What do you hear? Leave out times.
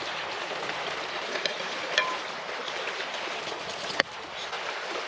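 Steady rushing of a flowing stream, with occasional light clicks and knocks of food being handled.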